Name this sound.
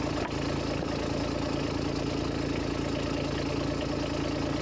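excavator engine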